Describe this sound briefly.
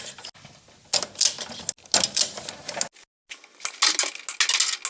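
Quick clicks, clinks and rattles of hand tools and metal parts being worked at an electrical consumer unit.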